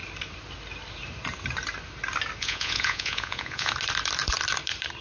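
Aerosol spray-paint can being shaken, its mixing ball rattling in quick sharp clicks that grow loudest and densest about four seconds in.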